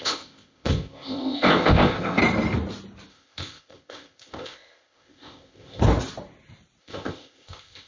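Refrigerator door being opened and later shut with a sharp thump about five and a half seconds in, with knocks and rattles as a jug is put away inside.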